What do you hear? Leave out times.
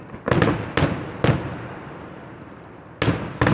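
Aerial firework shells bursting.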